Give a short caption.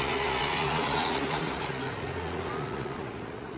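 Monster truck's supercharged V8 engine running hard.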